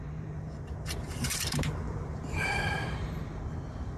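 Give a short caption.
Hands working under a car's hood: sharp plastic and metal clicks and light scrapes as the oil dipstick is handled, with a few short soft rustles of a rag wiping. A steady low hum runs underneath.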